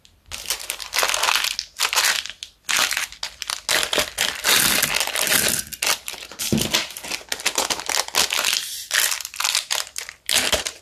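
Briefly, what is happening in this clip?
Small plastic bags crinkling in repeated bursts as they are squeezed and emptied of beads and sequins into a glass bowl, with a few sharp clicks in between.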